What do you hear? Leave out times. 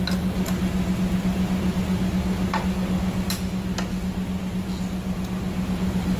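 Hand ratchet clicking in short runs as bolts are worked loose, over a steady pulsing hum.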